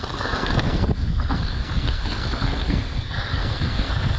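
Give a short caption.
Mountain bike descending a dirt trail at speed: wind rushing over the microphone and tyres rumbling on the ground, with scattered knocks and rattles from the bike over the rough trail.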